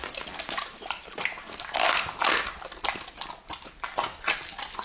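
A Rottweiler eating raw meat from a plate: wet smacking and chewing clicks, with two louder bursts about two and two and a half seconds in.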